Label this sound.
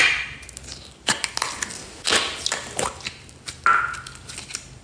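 slime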